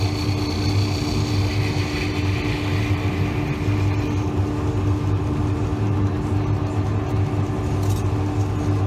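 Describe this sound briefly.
Wood lathe motor running with a steady hum while hand-held turning chisels cut a small drawer knob spinning in a chuck.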